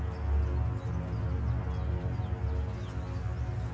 Bonaforth Grabeland, Deutschland - Inside water pipe
The microphone is placed at 3 meters depth inside the pipe of a well with suction hand pump.
Recorded with a DIY microphone based on EM172 capsule and SD702.
Hann. Münden, Germany